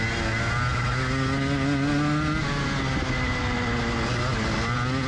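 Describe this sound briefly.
Rotax 125 Junior Max kart's single-cylinder two-stroke engine, heard close from onboard, pulling hard through a lap. The revs climb on the straights and drop back for the corners, over and over.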